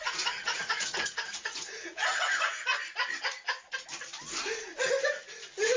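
Human laughter in quick, repeated bursts.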